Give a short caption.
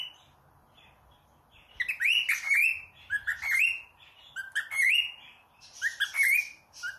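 Cockatiel chirping over and over.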